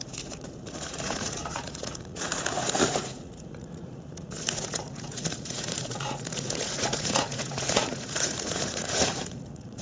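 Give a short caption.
Plastic bubble wrap crinkling as it is pulled and unwrapped by hand, in irregular spells with short pauses between them.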